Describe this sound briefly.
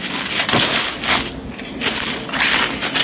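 Footsteps crunching and crackling on a trail, uneven steps with a few sharper snaps.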